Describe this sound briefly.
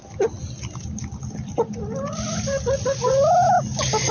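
Chickens feeding close by.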